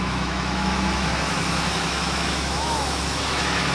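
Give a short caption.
A motor vehicle's engine running steadily, a low hum that grows slowly louder, with a few faint short chirps over it.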